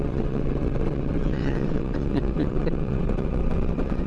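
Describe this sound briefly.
Suzuki Boulevard C50's V-twin engine running steadily at highway cruising speed, with wind rushing over the microphone.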